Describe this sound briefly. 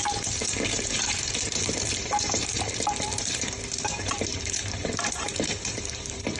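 Egg-coated potato bergedel (croquettes) deep-frying in hot oil in a wok: a steady sizzle full of small crackling pops.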